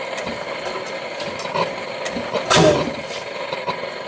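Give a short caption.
Lanz Bulldog single-cylinder two-stroke hot-bulb engine being started.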